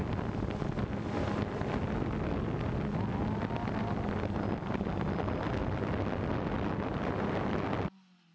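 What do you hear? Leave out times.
Renault Clio Sport Group N rally car driven hard on a stage: the engine runs at high revs, its pitch rising and dipping repeatedly with gear changes and lifts. Later comes a long stretch of loud rushing noise that stops abruptly.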